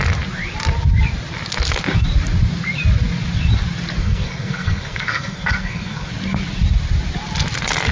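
Hands working a fine-mesh fishing net on concrete while picking fish out of it: soft rustling with scattered sharp clicks and taps. Faint bird chirps sound in the background.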